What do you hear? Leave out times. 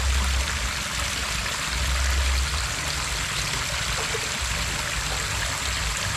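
Water running over a small concrete irrigation weir and down a shallow rocky river, a steady rushing hiss.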